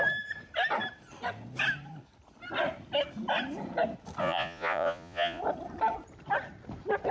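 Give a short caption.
A pack of dogs squabbling while they eat.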